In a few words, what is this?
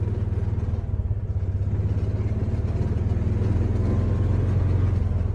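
vehicle engine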